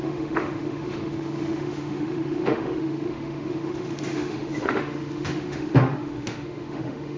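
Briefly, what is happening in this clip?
Dishes being handled: about five light knocks and clicks.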